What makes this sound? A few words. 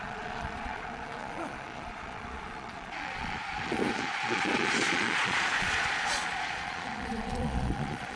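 car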